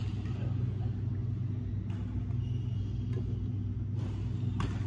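Several sharp clicks of badminton rackets striking a shuttlecock, scattered through, over a steady low hum in the hall.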